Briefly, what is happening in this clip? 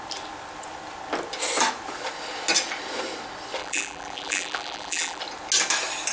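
A fork scraping and clinking against a metal plate while twirling and lifting noodles.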